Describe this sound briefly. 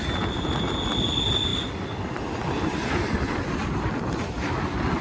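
Intermodal freight cars of a Union Pacific train rolling past close by: a steady rumble of steel wheels on rail.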